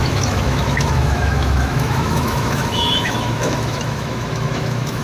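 Battered cauliflower pieces deep-frying in a large iron kadai of hot oil: a steady sizzle with faint crackles, over a low steady hum.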